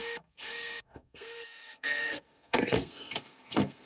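Cordless drill-driver run in about four short bursts, each whirring up to speed, driving a screw into the engine gauge panel. After that, a few sharp clicks and knocks of handling.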